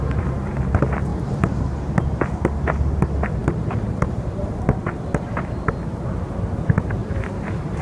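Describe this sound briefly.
A football being juggled.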